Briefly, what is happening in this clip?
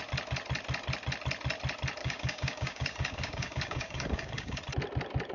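1932 Lister D type single-cylinder stationary engine running steadily with a quick, even beat of firing strokes, belt-driving water pumps.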